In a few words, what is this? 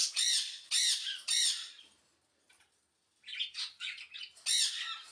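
parrot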